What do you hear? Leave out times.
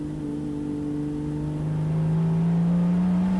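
Toyota Supra MKIV's straight-six engine pulling hard around a race track, heard from inside the cabin over tyre and wind noise.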